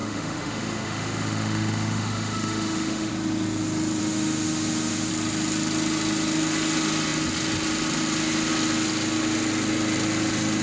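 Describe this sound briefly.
Honda HRX217 walk-behind lawn mower's single-cylinder four-stroke engine running steadily while mowing grass.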